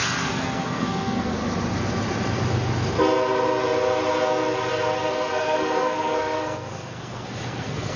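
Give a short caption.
Freight locomotive air horn (Union Pacific GE AC45CCTE) sounding the grade-crossing signal: long, long, short, long, several pitches at once. The locomotive's engine and the freight cars' wheels clicking over rail joints carry on under the horn and after it as the train passes.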